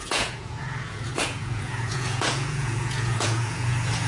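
Axe chopping into a tree: five sharp strikes evenly spaced about a second apart.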